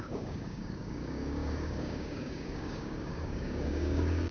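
Small motor scooter engine running steadily while riding, with wind rush on the microphone; the engine sound drops off abruptly near the end as the throttle eases.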